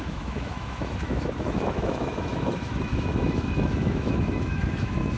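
Vintage fire engine's engine running as it drives slowly past over grass, growing louder as it comes closest about four seconds in.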